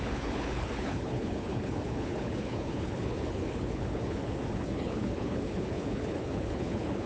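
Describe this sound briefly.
Tea-processing machinery running in the factory: a loud, steady mechanical drone from the screw spreader and conveyor that lay cut tea leaf onto the fermenting bed.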